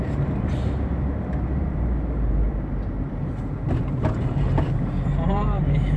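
Steady low rumble of a car's engine and tyres on the road, heard from inside the moving car's cabin. A voice starts just before the end.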